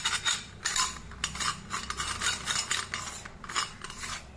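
Metal murukku-style hand press (ribbon pakoda press) being assembled and handled: the steel cylinder, die plate and plunger clink and scrape against each other, with a sharp metallic click about a second in.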